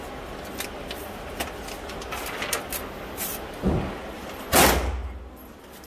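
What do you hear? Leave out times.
Gunshots in an indoor shooting range.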